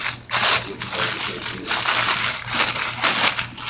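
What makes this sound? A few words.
cellophane bag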